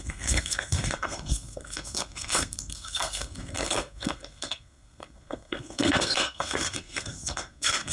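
Crinkling and rustling of Canadian polymer banknotes and a cash envelope being handled as bills are folded and slid into the envelope. The sound comes in irregular small crackles, with a short quiet gap about four and a half seconds in and a louder flurry just after.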